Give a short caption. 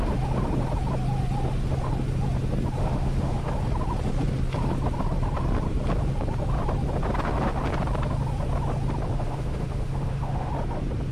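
TVS Apache RTR motorcycle's single-cylinder engine running at a steady cruise, with wind noise on the helmet microphone.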